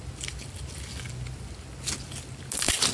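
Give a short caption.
Handling noises from slime play: clicks and rustles of a plastic case, and sticky crackling and squishing as a blob of blue jelly slime is lifted and set into a tray of slime.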